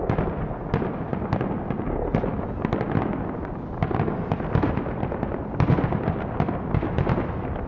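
Fireworks display: aerial shells bursting in quick succession, many sharp bangs over a continuous rumble. The barrage thins out slightly near the end.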